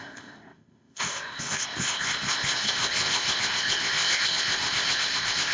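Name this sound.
air engine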